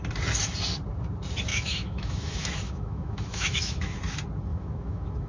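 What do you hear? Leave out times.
Hand sanding of wooden wing sheeting.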